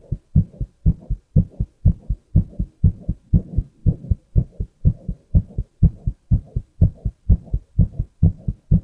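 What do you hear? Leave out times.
A man's heartbeat recorded close up: a steady, even rhythm of low lub-dub thuds.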